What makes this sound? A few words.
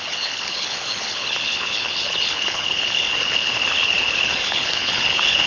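ambient chirring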